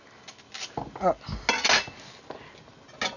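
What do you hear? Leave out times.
Scattered knocks and clinks of a kitchen knife against a ceramic plate as the ends of green plantains are cut off.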